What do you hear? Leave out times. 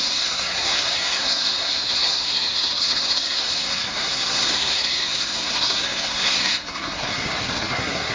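Homemade engine-driven circular saw bench ripping sengon (albasia) wood into boards.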